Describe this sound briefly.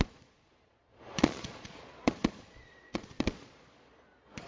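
Aerial fireworks shells bursting.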